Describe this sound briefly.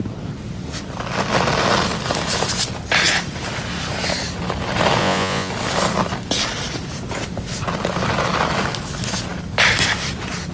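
Powdered scouring cleanser (Ajax and Comet) being squeezed and crumbled by hand in a plastic tub: soft, irregular crunching and crumbling with a few sharp crackles.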